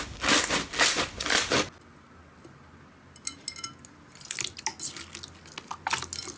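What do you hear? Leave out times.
Hands squeezing and pressing slime, giving dense runs of crackling and popping as trapped air bursts out.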